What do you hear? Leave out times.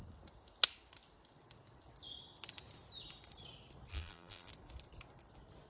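Wood fire burning in a brick fireplace: scattered crackles and pops from the burning logs over a low steady background.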